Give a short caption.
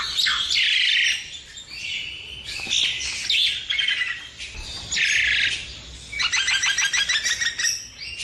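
Common myna calling: a varied string of chattering notes, squawks and rapid clicking rattles in bursts with short pauses between them.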